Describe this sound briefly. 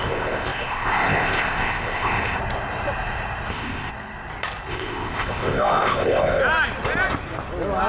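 Voices of softball players talking and calling out across the field over steady outdoor ambience, with several sharp knocks.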